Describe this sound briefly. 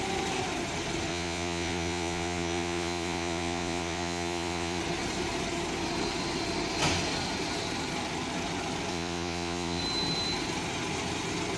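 Heavy crane tow truck's engine running steadily.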